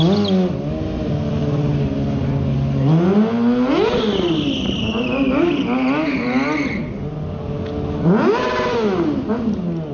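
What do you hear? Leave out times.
Stunt sport motorcycle engine revving hard, its pitch rising and falling again and again as the rider works the throttle, with the rear tyre squealing several times as it slides on the pavement.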